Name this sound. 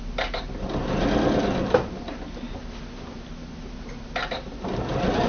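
sewing machine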